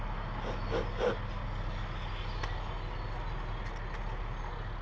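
Military truck's diesel engine idling steadily, a low even hum, with two short knocks about a second in.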